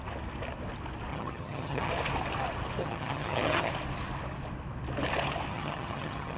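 Small lake waves washing and splashing against shoreline rocks, swelling about every second and a half.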